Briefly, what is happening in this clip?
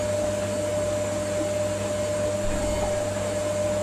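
Hotpoint Ariston Aqualtis washing machine running the first rinse of its wool programme.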